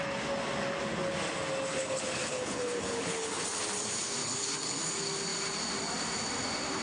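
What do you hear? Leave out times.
Jet airliners on landing approach passing low overhead one after another, a continuous loud jet-engine noise.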